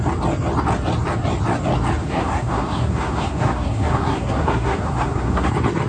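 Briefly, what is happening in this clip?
Handheld torch flame hissing as it is swept back and forth over wet acrylic pour paint to pop the air bubbles.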